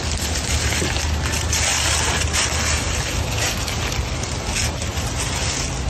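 Footsteps rustling through dry leaf litter, with a burst of louder crackling about one and a half to two and a half seconds in.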